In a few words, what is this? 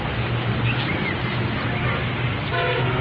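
vehicle horn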